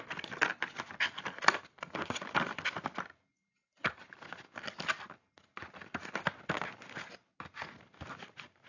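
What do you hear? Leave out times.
Plastic shrink-wrap being torn and crumpled off a cardboard box, in three long stretches of tearing and crinkling with a few light clicks in between.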